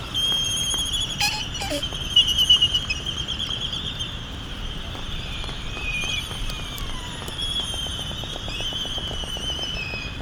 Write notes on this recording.
Laysan albatross dancing ... Sand Island ... Midway Atoll ... bird calls ... Laysan albatross ... canary ... open lavaliers on mini tripod ... voices ... traffic ... doors banging ...